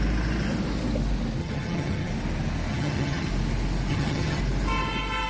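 Truck engine running with steady road rumble inside the cab as it drives through town traffic. About four and a half seconds in, a horn sounds for about a second.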